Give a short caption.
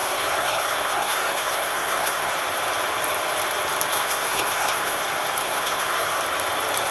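Gentle rain falling steadily: an even hiss with the ticks of individual drops scattered through it.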